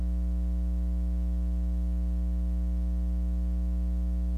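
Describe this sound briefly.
Steady electrical mains hum: a low, unchanging buzz with a stack of overtones, and no other sound.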